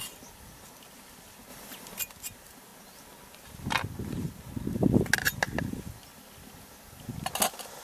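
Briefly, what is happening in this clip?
Scattered light clicks and taps of a cleaver against a plate and a wooden chopping block.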